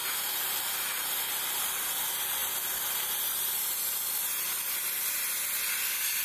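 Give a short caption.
Dry ice blasting gun firing a steady jet of compressed air and dry ice pellets against the steel rim of a wire wheel: a loud, even hiss.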